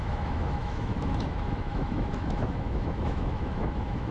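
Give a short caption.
Steady rush of wind and road noise from a racing bicycle ridden at speed, with a thin steady whine running through it.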